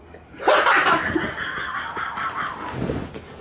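A man breaking into hard laughter: a sudden loud burst under half a second in, tailing off over the next two seconds.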